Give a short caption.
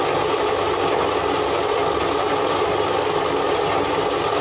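Small bench metal lathe running steadily while a needle file is held against the small spinning workpiece.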